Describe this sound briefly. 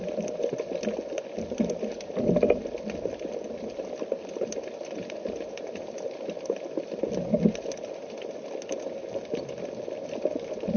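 Underwater sound picked up by a camera in its waterproof housing as a spearfisher swims and dives: a muffled, steady wash of water with bubbling. Scattered knocks come through.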